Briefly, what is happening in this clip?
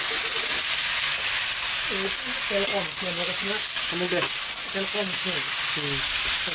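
Chicken pieces sizzling and frying in a wok over a wood fire, with a metal spatula stirring and scraping in the pan.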